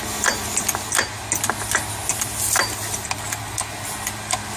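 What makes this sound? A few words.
hydraulic hand pump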